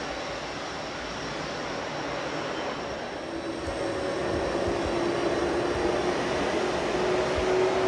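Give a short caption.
Boeing 767-300ER jet engines running at low power: a steady rushing noise with faint whining tones.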